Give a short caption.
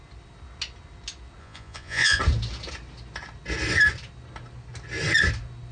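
Hand file rasping across a key blank clamped in a small bench vise.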